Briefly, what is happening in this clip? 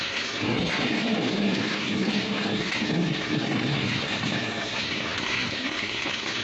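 Heavy downpour of rain and hail, a dense steady hiss peppered with sharp ticks of hailstones striking hard surfaces.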